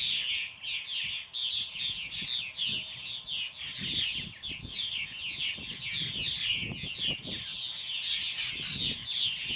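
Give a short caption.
A colony of purple martins chattering, many birds calling over one another in a dense, unbroken chorus of short chirps and gurgles.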